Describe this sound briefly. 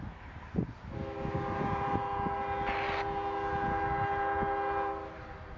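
Norfolk Southern diesel locomotive's multi-chime air horn sounding for a grade crossing.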